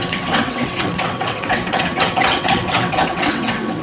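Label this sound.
spoon stirring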